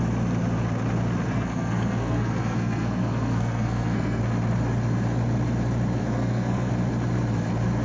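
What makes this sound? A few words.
diesel engine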